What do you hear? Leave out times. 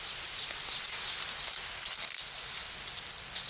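Dry sugarcane leaves crackling and rustling in scattered sharp clicks.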